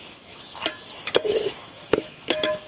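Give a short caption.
Long metal spoon stirring a thick, wet mix of chopped vegetables and sauce in a large metal pot, with irregular clinks and knocks of the spoon against the pot.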